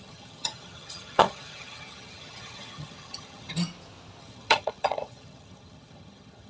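Metal kadai pans clanking against the gas stove's grate as they are moved and an empty kadai is set on the burner: a few sharp knocks with short metallic ringing, the loudest about one and a half seconds in, and a quick cluster of clanks around five seconds.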